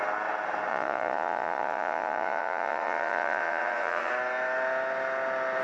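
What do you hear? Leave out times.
Honda PA50II Hobbit moped's small two-stroke engine running under way, its pitch climbing and levelling off several times with short dips and quick flicks as the throttle changes, over a rush of wind and road noise.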